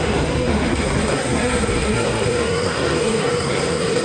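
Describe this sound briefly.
Electric winch on the front of a mud-covered off-road 4x4 whining under load as it hauls the vehicle up a muddy slope, over the vehicle's running engine. The whine holds a steady pitch that wavers slightly.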